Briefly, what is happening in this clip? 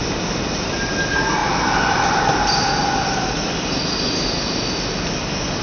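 Rainforest insect chorus: a steady high-pitched drone, with another insect calling just above it in short, regular pulses.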